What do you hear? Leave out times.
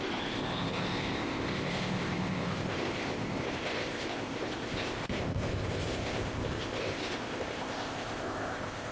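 Chicago 'L' elevated train running over the steel elevated structure: a steady rumble and clatter of wheels on track.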